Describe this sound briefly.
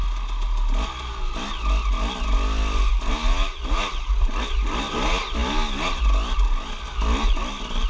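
Enduro dirt bike engine running on a trail ride.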